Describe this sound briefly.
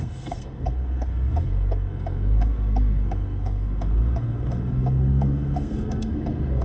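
Car driving on a road: steady engine and tyre rumble.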